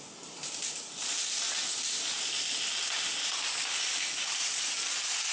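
Sliced eggplant tipped into a wok of squash frying in oil, then stirred with a wooden spatula: the oil sizzles from about half a second in, with a few scrapes and knocks of the spatula against the pan.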